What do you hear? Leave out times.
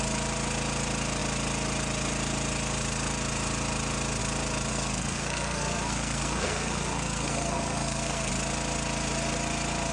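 Small engine running steadily at an even speed.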